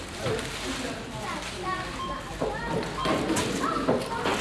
In einem Discounter Geschäft. Der Klang der elektronischen Kassen, die Einkaufswagen und Stimmen.
Inside a discounter store. The sound of the EDC tills and shopping carts with voices.
Projekt - Stadtklang//: Hörorte - topographic field recordings and social ambiences